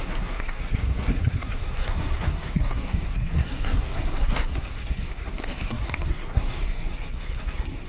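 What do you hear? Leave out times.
Wind buffeting an action camera's microphone as a mountain bike rolls fast down a dirt and rock trail, with tyre crunch and frequent knocks and rattles from the bike over bumps and stones.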